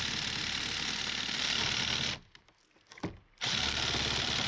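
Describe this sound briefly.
Cordless reciprocating saw cutting through a log.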